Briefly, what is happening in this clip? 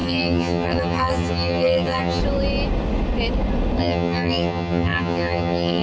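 A woman's voice inside a moving car, over the car's steady road and engine noise.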